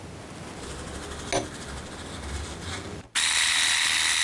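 Handheld electric mixer with a whisk attachment whirring steadily on low speed in a glass bowl of instant coffee, water and sugar. It starts abruptly about three seconds in, after a quiet stretch broken by a single sharp tap.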